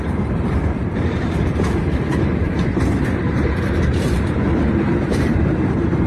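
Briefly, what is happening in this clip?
A long freight train's wagons rolling slowly past close by: a steady low rumble of steel wheels on the rails, broken by irregular clicks and knocks from the wheels and couplings.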